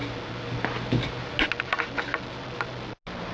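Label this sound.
lighter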